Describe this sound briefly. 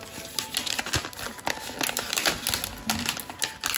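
Hands handling unboxing packaging: crinkling and rustling of a thin protective sheet and plastic wrap, with many small clicks and taps on the box insert.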